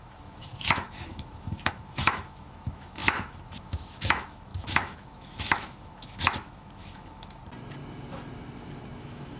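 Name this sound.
knife chopping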